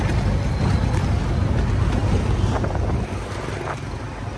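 Tuk-tuk ride heard from the open passenger cab: the small engine running steadily with road and wind noise, easing slightly about three seconds in.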